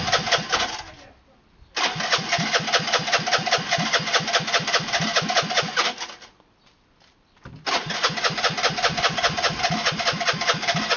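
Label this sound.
motorcycle starter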